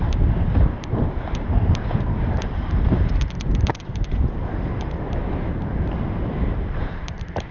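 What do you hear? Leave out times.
Aggressive inline skate wheels rolling over asphalt and concrete.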